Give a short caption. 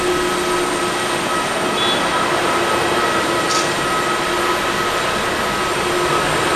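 Jet engines of a Boeing 777-300ER (GE90-115B turbofans) at takeoff thrust.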